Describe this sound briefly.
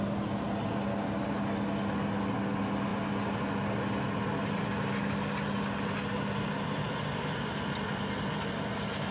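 New Holland combine harvester at work cutting grain.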